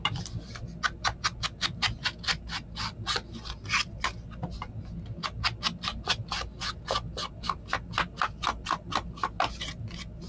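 Rapid, even clicking or tapping, about four to five clicks a second, in two runs with a short pause near the middle; the second run grows louder toward its end. It comes from hand-crafting work on a paper tag at the craft table.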